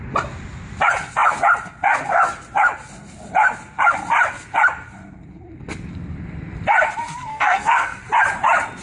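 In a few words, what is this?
dog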